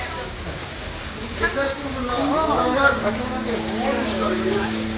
Domabahce Palace Istanbul - Dolmabahce Palace Istanbul
entrance of dolmabahce palace, may 2003: visitors talk and put on plastic overshoes. - project: "hasenbrot - a private sound diary"
Dolmabahçe Caddesi, Beşiktaş/Istanbul Province, Turkey